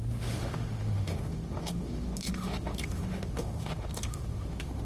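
Person biting and chewing food close to the microphone, with scattered small crunches and wet mouth clicks.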